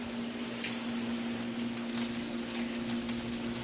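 A steady low hum over an even hiss, with a few faint taps and scrapes of a spoon as refried beans are spread onto a telera roll on a griddle.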